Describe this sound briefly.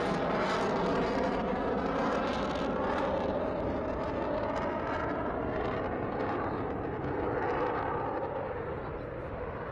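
F-18 fighter jet passing low overhead, its twin jet engines making a loud, sustained noise with a hollow, sweeping tone that dips and rises as it passes.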